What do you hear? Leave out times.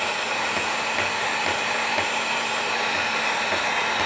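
Wagner heat gun running steadily, its fan blowing a rush of hot air with a steady hum underneath, as it melts mink oil into a boot's leather seam.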